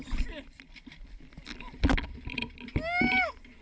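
People's voices above the water. A sharp knock about halfway, then a high-pitched shout that rises and falls in pitch for about half a second.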